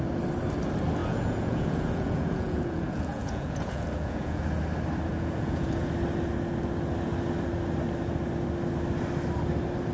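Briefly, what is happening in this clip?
2006 Hyundai Aero City 540 city bus engine running under load.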